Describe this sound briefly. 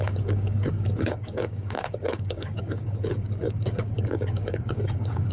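Pieces of baked clay pot and slate pencil being bitten and chewed close to the microphone.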